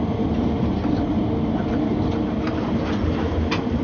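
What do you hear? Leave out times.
Running noise of a DB class E10 electric locomotive under way, heard from the cab: a steady drone with a constant hum. Scattered clicks and clunks come from the wheels running over rail joints and points.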